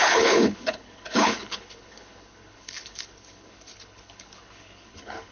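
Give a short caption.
Small wooden-bodied hand plane shaving the edge of a wooden strip: several scraping strokes.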